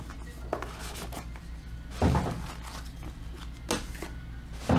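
Handling noise from a cardboard trading-card box being opened and a plastic-cased card being picked up: a few sharp clicks and two thuds, about two seconds in and near the end, over a low steady hum.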